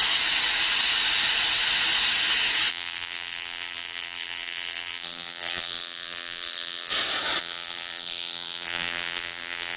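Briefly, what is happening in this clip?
Handheld torch flame hissing steadily as it heats the capped copper stubs of a new condenser coil to sweat the caps off.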